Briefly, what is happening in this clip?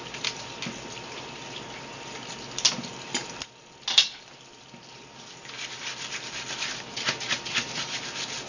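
Tap water running from a sprayer hose over a crab, with sharp clicks and snips of kitchen scissors cutting through the crab's shell and legs.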